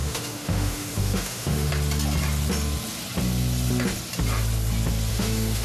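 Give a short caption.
Sliced onions sizzling in hot oil in an aluminium pressure cooker as they are stirred, with repeated short scrapes and clicks of the stirring against the pot.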